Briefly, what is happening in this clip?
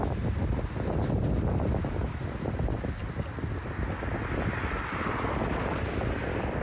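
Wind buffeting the microphone in uneven gusts, over the sound of passing road traffic.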